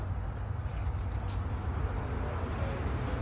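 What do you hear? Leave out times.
Steady low rumble of outdoor background noise.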